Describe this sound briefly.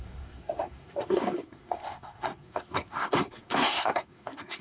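Steel push rods from a Simca Aronde engine being pulled out and pushed into a cardboard holder: irregular light clicks, scrapes and cardboard rustles, coming in clusters with short pauses between.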